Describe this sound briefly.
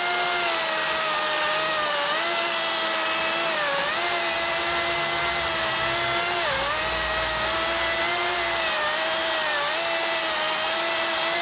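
Craftsman V60 brushless cordless chainsaw cutting through a pine log: a steady electric motor and chain whine.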